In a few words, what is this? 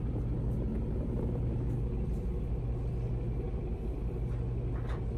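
ship engine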